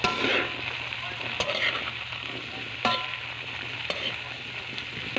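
Squash and green beans sizzling in hot oil in a metal wok, stirred with a metal spatula that clinks and scrapes against the pan about five times, each clink ringing briefly.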